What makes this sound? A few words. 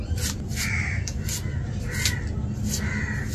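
crow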